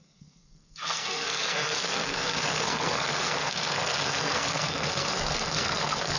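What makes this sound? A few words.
frying egg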